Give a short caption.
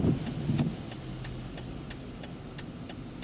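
Vehicles driving through floodwater on a highway: a steady hiss of tyres and spray.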